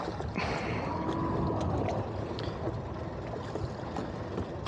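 Water sloshing and lapping against boat hulls as a steady wash, with a few light knocks.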